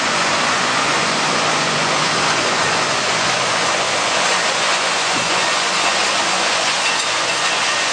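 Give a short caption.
Steady sawmill machinery noise, a loud, even hiss.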